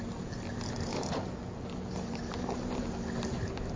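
Spinning reel being cranked to wind in line: soft, faint whirring with light clicks and scrapes from the reel and the rod handle.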